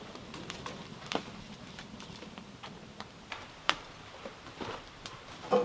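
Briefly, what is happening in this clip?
Dry twig kindling burning in a grill firebox, crackling with irregular sharp snaps and pops over a steady low hiss.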